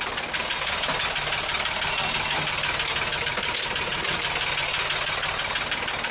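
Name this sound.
tractor engine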